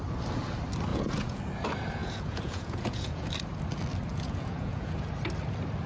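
Tin snips cutting through an asphalt shingle, a few sharp snips and clicks with the loudest about a second in, as the shingle's top corner is trimmed back where it meets an open metal valley so water running down the valley won't catch it.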